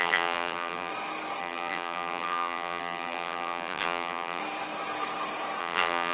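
Shine Kitchen Co. vertical slow (masticating) juicer running with a steady low hum as it crushes cucumber, with juice trickling from the spout into the jug. A few short clicks come about 4 and 6 seconds in and once just after the start, as pieces are fed into the chute.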